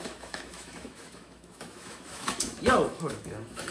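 Fingers picking and scratching at stubborn packing tape on a cardboard box, with soft scuffs and clicks of the box being handled. A louder wordless straining voice breaks in about two seconds in.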